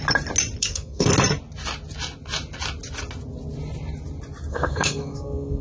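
Metal clinks and knocks of a flywheel puller and hand tools being handled at a small Briggs & Stratton lawnmower engine. There are a few sharp clinks, then a louder clank about a second in, a quick run of light clicks, and one more clink near the end.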